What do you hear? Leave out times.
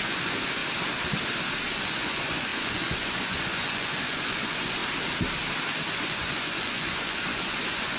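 Steady rush of the Burgbach waterfall, a tall cascade falling onto rocks, heard as an even hiss, with three faint clicks.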